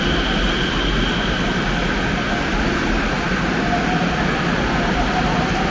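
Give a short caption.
Steady rumble and hiss of light-rail station noise on a platform with glass screen doors, a train standing beyond the glass.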